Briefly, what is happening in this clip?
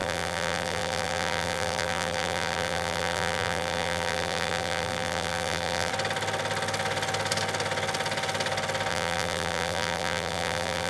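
Super 8 film projector running: a steady mechanical whir with a constant hum and a fine, rapid flutter.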